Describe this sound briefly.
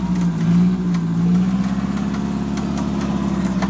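Turbocharged Suzuki Jimny Jangkrik engine held at high revs under heavy load as the four-wheel-drive climbs out of a muddy rut, its pitch wavering up and down.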